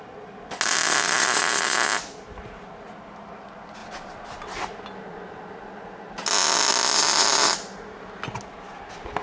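Two tack welds on an exhaust tube: each a crackling welding arc lasting about a second and a half that starts and stops abruptly, the first about a second in and the second about six and a half seconds in, tacking a 90-degree bend into place. A few light clicks and taps fall between them.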